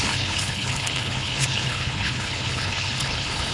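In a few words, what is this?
frying food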